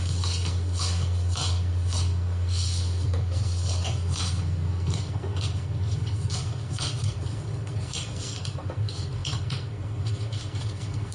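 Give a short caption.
Scattered light clicks and taps of small objects being handled on a table, with a few louder knocks, over a steady low hum.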